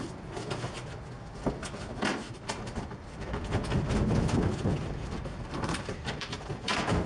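Cardboard bicycle shipping box being opened by hand: the glued top flaps are pulled loose and folded back, with sharp knocks about two seconds in and again near seven seconds and cardboard rubbing and scraping in between. The flaps are held with hard industrial glue.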